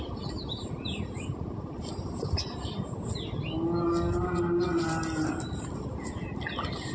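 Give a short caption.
Small birds chirping throughout.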